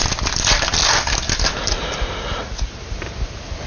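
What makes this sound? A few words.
trading cards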